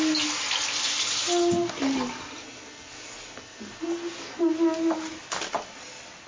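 A person humming a slow tune in short held notes, over shower water running that stops about one and a half seconds in. A few light clicks come near the end.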